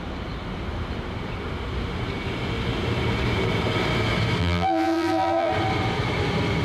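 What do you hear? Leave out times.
Metro-North commuter train coming through: its rumble builds.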